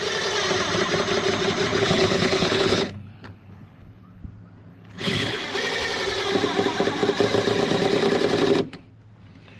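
Ryobi cordless drill running twice into a wooden block, each run about three seconds long with a steady motor tone, with a short pause between them.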